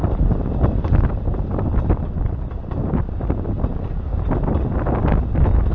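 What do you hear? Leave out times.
Narrow-gauge passenger train running along the track, heard from an open carriage window: a steady rumble with the wheels clicking over the rails throughout.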